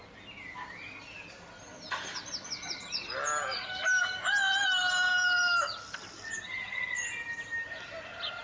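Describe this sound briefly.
Rooster crowing.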